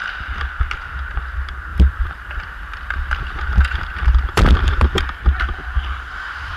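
Ice hockey skates gliding on the ice with a steady hiss, and a hockey stick clicking against the puck as it is carried. There is a quick run of louder clicks about four seconds in, over a low rumble of wind and movement on the worn camera's microphone.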